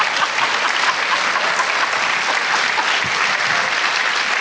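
Studio audience applauding: many hands clapping at once in a dense, steady patter.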